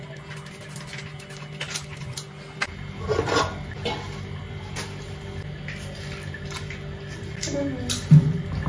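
Hands cleaning raw squid in a stainless steel sink: soft wet squishing and rubbing with scattered small clicks of plastic bowls being set down, over a steady low hum. A louder thump comes near the end.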